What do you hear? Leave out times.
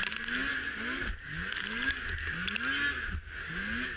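Two-stroke race snowmobile heard from on board at racing speed.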